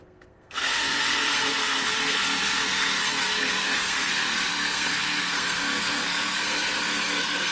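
Small battery-powered pumpkin-carving saw running with a steady motor whine as it cuts into a pumpkin; it is off for a moment, then starts again about half a second in and runs evenly.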